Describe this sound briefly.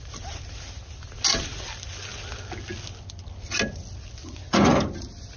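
Hand tools knocking and clanking during work on a vehicle's wheel: about four separate knocks with a few small ticks between.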